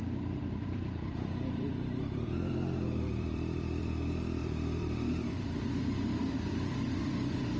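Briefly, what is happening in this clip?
Sport motorcycle engine running at low speed.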